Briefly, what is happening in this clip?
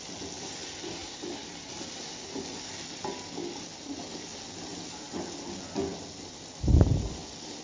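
Sliced onions frying in oil in a nonstick kadai with a steady sizzle as they are sautéed to soften, with a spatula scraping and knocking against the pan as they are stirred.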